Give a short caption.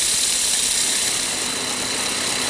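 Electric food processor motor running steadily as it grinds sunflower seeds.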